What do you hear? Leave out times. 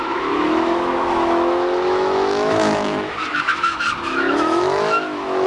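A car doing donuts, its tyres screeching and smoking as it spins while the engine is held at high revs.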